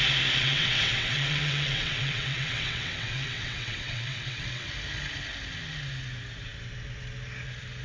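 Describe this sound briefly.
Snowmobile engine running under way with no talk.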